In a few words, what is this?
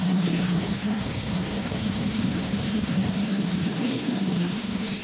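insects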